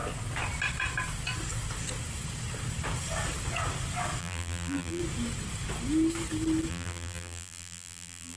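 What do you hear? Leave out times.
Pork and broth sizzling steadily on a mookata grill-and-soup pan over a gas burner, with scattered clicks of chopsticks against the pan and bowl.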